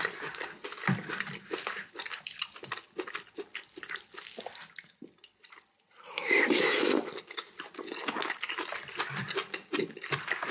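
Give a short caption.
A person eating close to the microphone: irregular chewing, smacking and small mouth clicks.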